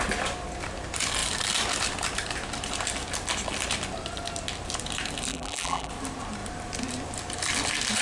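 Foil trading-card pack wrapper crinkling and being torn open by hand, in irregular crackling bursts, busiest about one and a half seconds in and again near the end.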